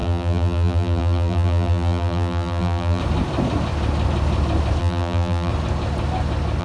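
A boat's engine running steadily with a low hum, heard from on board.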